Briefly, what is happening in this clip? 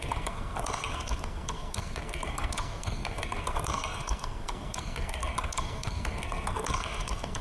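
Continuous typing on a computer keyboard: a dense, uneven run of key clicks, some strokes louder than others.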